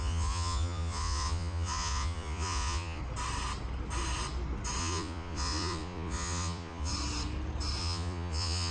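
Compact ride-on street sweeper at work: a low steady engine hum under a regular swishing from its rotating brushes, about two swishes a second.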